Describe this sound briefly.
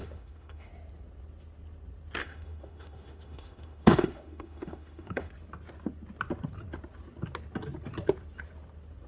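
Hands and a wrench working on plastic intake parts, hose clamps and connectors in a car's engine bay: scattered clicks, knocks and clatter.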